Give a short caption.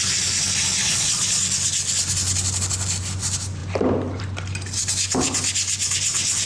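A stiff brush scrubbing the cast-iron body of a Stanley block plane in a tub of soapy water, in quick back-and-forth strokes. The scrubbing comes in a series of stretches with short breaks between them.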